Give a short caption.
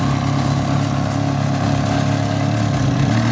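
Ferrari 360 Challenge Stradale's 3.6-litre V8 running steadily at low revs near idle as the car creeps along. Late on there is one short rise and fall in engine pitch.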